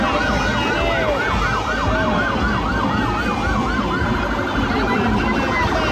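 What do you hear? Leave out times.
Several emergency-vehicle sirens sounding together.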